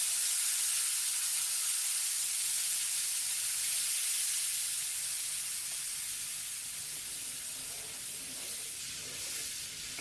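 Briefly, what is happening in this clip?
Water poured into a hot pan of ghee-roasted semolina and sugar, hitting the fat with a sudden loud sizzle and hiss of steam that slowly dies down as the halwa boils.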